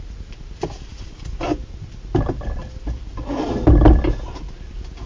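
A heavy aluminium Lotus Twin Cam cylinder head being shifted and turned on a wooden workbench: a few light knocks, then a louder thud and scrape about three and a half seconds in.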